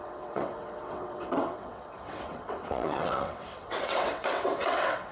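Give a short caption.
Kitchen handling noise: cutlery and dishes clinking and knocking. There are a few separate knocks.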